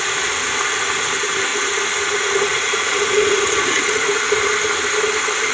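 Tap water running steadily into a whistling kettle, filling it.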